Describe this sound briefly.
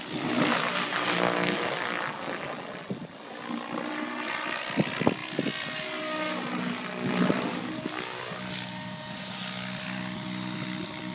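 Mikado Logo XXtreme 800 electric RC helicopter in flight: the thrum of its rotor blades with a steady high whine over it, swelling and fading as the helicopter swings back and forth.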